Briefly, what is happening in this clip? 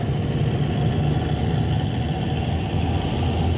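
Diesel engine of a vintage lake ferry running steadily under way, a constant low drone, with the rush of water and wind along the boat beneath it.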